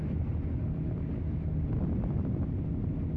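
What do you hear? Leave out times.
Small motorboat running at speed: a steady engine drone with water rushing past the hull, and wind buffeting the microphone in gusts.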